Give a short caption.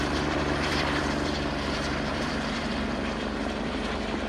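Helicopter's turbine and rotor running at full power as it lifts off.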